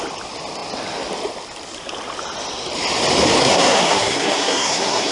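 Small waves washing up a sandy beach; one wave breaks and rushes in about halfway through, swelling to the loudest part before easing off.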